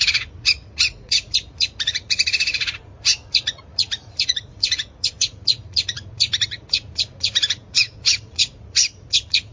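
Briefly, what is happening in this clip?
Caged long-tailed shrike (cendet) singing in its sparrow-mimicking style.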